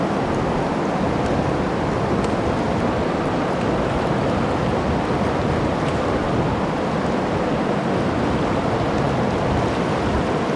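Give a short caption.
Steady rushing of river rapids, an even hiss of fast water that does not let up.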